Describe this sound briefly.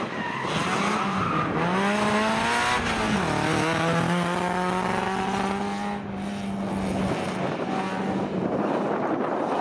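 Rally car engine at high revs as the car drives past, its pitch climbing and dropping again and again with gearshifts and lifts off the throttle.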